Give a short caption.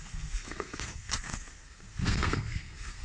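Irregular footsteps and scuffs on loose stony ground, with scattered small knocks.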